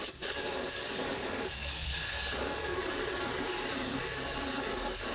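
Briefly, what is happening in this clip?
Steady hiss of compressed air from a cup-topped spray gun coating parts, with a machine hum underneath.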